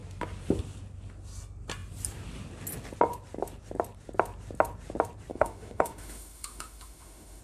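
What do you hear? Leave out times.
Metal spoon clinking and scraping on a griddle (tawa) as ghee is spread over a cooking paratha.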